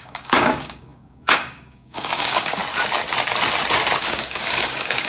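Two sharp knocks about a second apart, then newspaper packing paper rustling and crinkling steadily as wrapped milk glass pieces are pulled out and unwrapped.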